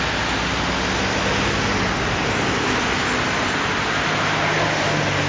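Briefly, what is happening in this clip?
Heavy construction machinery, diesel cranes, excavators and dump trucks, running together in a steady noisy rumble with a deep engine tone.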